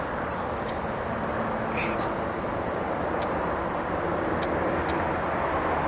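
Steady outdoor background noise, an even hiss, with a few faint, short, high clicks scattered through it.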